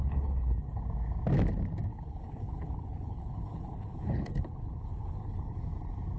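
Street traffic noise and a motor scooter's engine running close by, with a sharp thump about one and a half seconds in and a softer knock near the middle, as the scooter comes up against the person filming.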